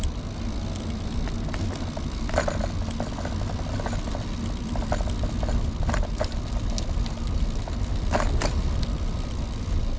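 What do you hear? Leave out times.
Early-1970s Peugeot UJ-10 ten-speed bicycle rolling along, with a steady low rumble from the tyres and air, and scattered clicks and rattles from the bike several times.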